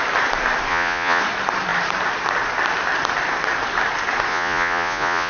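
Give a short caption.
A roomful of people applauding.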